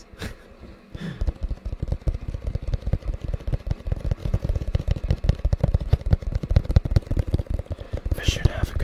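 Fast, continuous fingertip tapping on a cardboard product box held close to the microphone, beginning about a second in after a few scattered taps.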